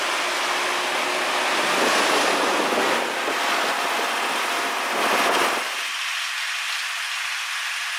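Old fire truck driving along a street, heard at the open cab window: a steady rush of wind and road noise over the engine. The low rumble drops away about five and a half seconds in.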